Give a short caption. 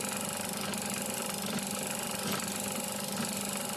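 Drill press running steadily, spinning a steel collet from a collet sizing die on a bolt while abrasive paper is held against it, polishing worn striations off the petals. A steady motor hum under a broad rushing hiss.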